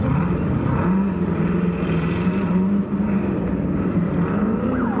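Off-road race vehicle's engine running hard at high revs. Its pitch dips briefly at the start and climbs again near the end as it accelerates.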